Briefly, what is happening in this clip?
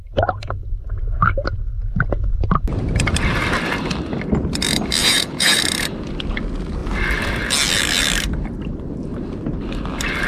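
Muffled underwater sound: a low rumble with many scattered sharp clicks.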